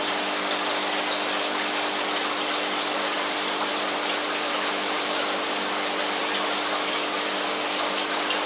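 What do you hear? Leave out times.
Aquarium filtration running.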